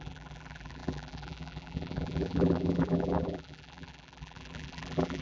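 Diesel engine of an ACE pick-and-carry crane running at idle, swelling louder for about a second and a half near the middle before dropping back.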